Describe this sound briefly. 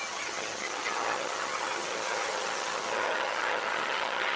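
Jet noise of the Red Arrows' BAE Hawk T1 formation flying overhead.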